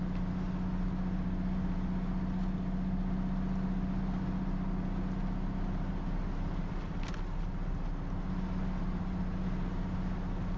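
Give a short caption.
Diesel engine of a 1983 Kenworth K100 cabover truck running under way, heard inside the cab as a steady low drone with road noise.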